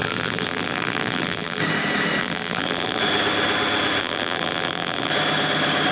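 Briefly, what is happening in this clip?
Cordless drill running steadily as its bit grinds a hole through the base of a glass tumbler.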